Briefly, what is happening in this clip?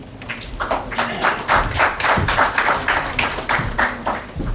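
Audience applause.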